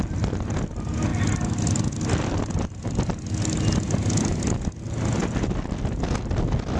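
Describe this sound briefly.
Motorcycle running at road speed, heard from the pillion seat, with wind rushing over the microphone and other motorcycles riding close by.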